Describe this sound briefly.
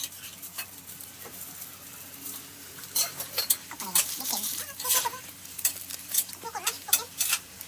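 A cooking utensil stirring and scraping in a frying pan of sizzling food.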